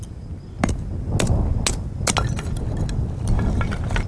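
Pieces of split wood knocking against each other as they are set down and stacked by hand: four sharp knocks in the first half, then lighter taps.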